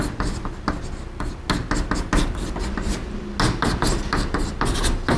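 Chalk on a blackboard: a rapid, irregular run of short taps and scratches as Chinese characters are written stroke by stroke. The strokes grow sharper and closer together about three seconds in.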